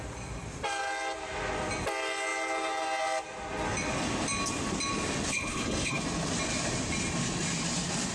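CSX GP38-2 locomotive's air horn sounding two blasts of just over a second each, about half a second in, then the wheels of the locomotive and freight cars clattering steadily over the grade crossing.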